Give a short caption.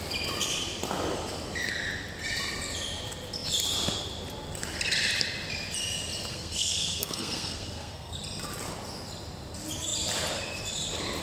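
Badminton play on an indoor court: many short, irregular shoe squeaks on the floor and a few sharp racket hits on the shuttlecock.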